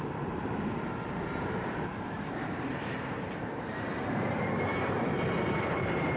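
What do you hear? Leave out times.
Boeing 737-800's CFM56-7B jet engines at go-around thrust during an aborted landing.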